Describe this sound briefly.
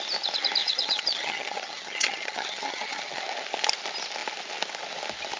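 Steady rain falling on a pond, a dense patter of drops hitting the water.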